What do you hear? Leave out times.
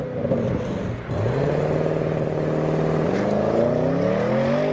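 Audi S8's 4.0 TFSI twin-turbo V8 revving.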